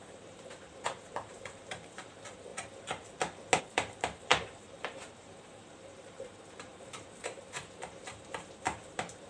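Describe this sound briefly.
Knife scoring soft vegetable dough in a round metal baking tray.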